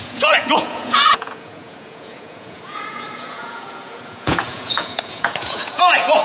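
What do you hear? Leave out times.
Table tennis ball clicking sharply off the bats and table during serve and rally.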